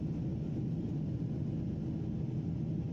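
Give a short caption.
Jet airliner cabin noise in flight, heard inside the cabin: a loud, steady low rumble of the underwing turbofan engines and airflow that holds even throughout.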